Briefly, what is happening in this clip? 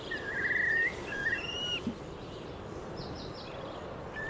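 Birds singing.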